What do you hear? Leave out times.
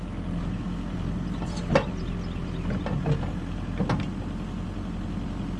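Tractor-loader-backhoe engine running steadily while the bucket digs a footing trench in clay, with a few sharp knocks from the digging, about four of them standing out over the hum.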